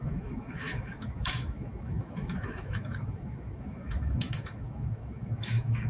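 About five faint, scattered clicks over a low room hum, the loudest about a second in.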